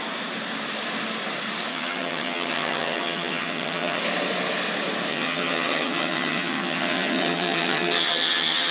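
Steady outdoor background noise, an even hiss and rumble that grows slowly louder. A steady high-pitched drone comes in near the end.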